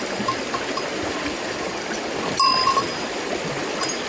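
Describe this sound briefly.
A fast, muddy creek running with snowmelt water makes a steady rush. Over it come a couple of sharp knocks early on.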